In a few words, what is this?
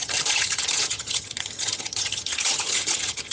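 card wrapper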